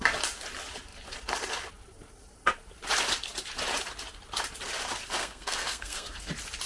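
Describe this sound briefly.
Irregular rustling and crinkling from packaging handled with gloved hands.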